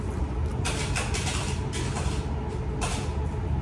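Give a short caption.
Soda sipped through a plastic straw: a string of short, irregular sucking and breathing noises, over a steady low room hum.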